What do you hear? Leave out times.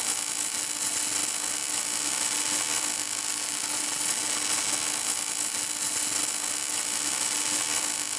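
Welding arc of an automatic pipe welding carriage burning steadily: an even hiss with a constant hum, without crackle or pops.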